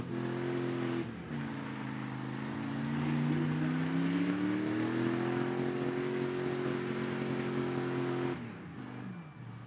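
Demolition derby truck engine running hard, dipping and then revving up and holding high, before cutting off suddenly near the end and winding down.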